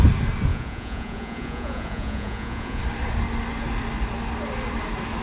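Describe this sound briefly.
Open-air ambience with faint voices of other people and a steady low hum.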